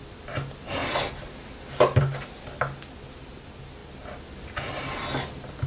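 Small knife cutting orange peel on a wooden cutting board: a few faint scrapes of the blade through the peel and light knocks of the knife on the board.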